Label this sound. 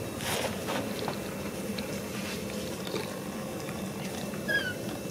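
monkey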